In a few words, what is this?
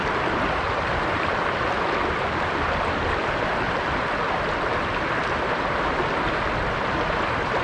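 creek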